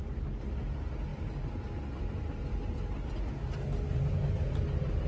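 Bulldozer's diesel engine running under load inside the cab as the machine drives forward, a steady low rumble with a faint steady whine over it, growing a little louder as it picks up speed.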